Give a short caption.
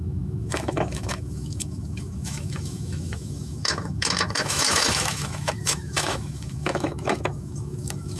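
Scattered metallic clinks and rattles of hand tools being handled around a car's front suspension, including locking pliers being taken off a sway bar link stud.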